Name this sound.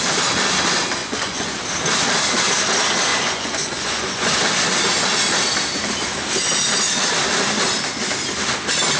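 freight train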